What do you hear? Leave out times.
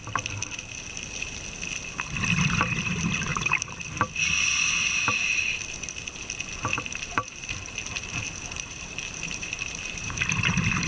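Scuba diver breathing through a regulator underwater.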